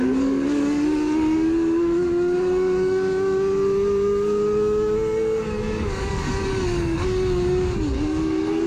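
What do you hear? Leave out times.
Dirt-track mini late model race car's engine heard from inside the cockpit, running hard. Its pitch climbs steadily down each straight.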